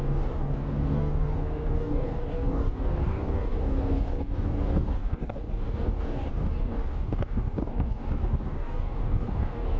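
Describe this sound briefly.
2005 Pontiac GTO's LS2 V8 running hard at track speed, with wind noise on the microphone.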